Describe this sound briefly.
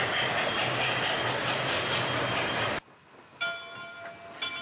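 Model train running on a layout: a steady clatter of wheels on the track over a low hum.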